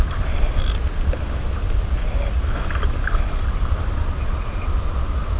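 A low, uneven wind rumble on the action camera's microphone, over faint water sounds around an inflatable kayak on the lake, with a few short faint high chirps.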